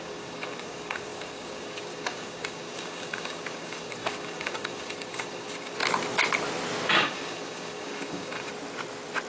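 A screwdriver turning a screw out of a wooden rifle stock: scattered light clicks and ticks of the blade and screw, with one much louder knock about six and a half seconds in.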